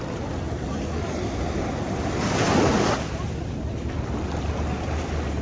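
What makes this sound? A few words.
ocean waves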